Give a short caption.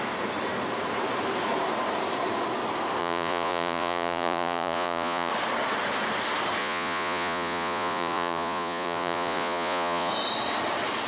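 Norfolk Southern freight train's cars rolling past on a curve: the steady rumble and clatter of steel wheels on rail, with wheel flanges squealing in brief high tones now and then.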